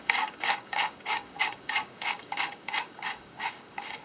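A threaded metal retaining ring on a Singer 66 sewing machine's bell crank being screwed down by hand: a run of short, regular scraping clicks, about three a second, growing fainter toward the end.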